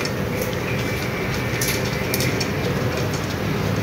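A guinea pig nibbling and nudging a red ball on hay: a string of small irregular clicks and scratchy rustles, over a faint steady hum.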